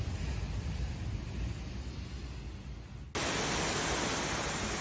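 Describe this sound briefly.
Heavy storm surf and wind on the microphone in three spliced clips.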